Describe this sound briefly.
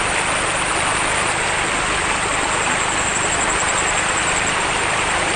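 River water rushing over a shallow, rocky stretch, a steady hiss. A high, steady trilling comes and goes over it in long stretches.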